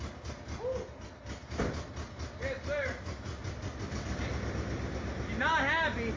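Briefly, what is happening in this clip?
A 1994 Ford F-150's 302 V8 is cold-started in deep cold after months of sitting. The starter cranks briefly.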